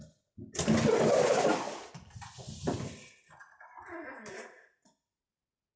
Sound effects > Objects / House appliances
sunroom door open and close at different speeds
close, door, notabanana, open